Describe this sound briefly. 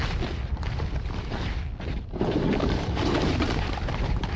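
Wind rumbling on the camera's microphone while a snowboard rides through soft powder, its base and edge hissing and scraping over the snow.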